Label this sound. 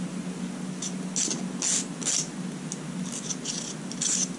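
nail file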